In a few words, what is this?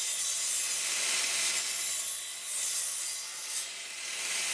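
mitre saw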